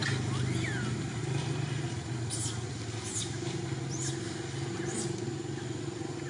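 A motor vehicle engine running steadily, a low even hum that comes in after a brief gap at the start and eases slightly. Five short high chirps sound over it.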